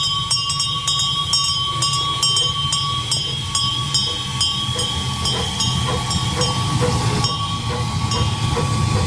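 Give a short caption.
Live steam miniature locomotive running.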